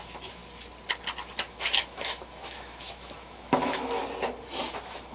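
Light clicks, taps and rustling of small objects handled on a workbench (a glitter jar and mixing cup), with one louder clatter about four seconds in.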